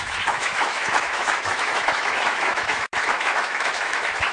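An audience applauding, many hands clapping at once, with a momentary dropout about three seconds in.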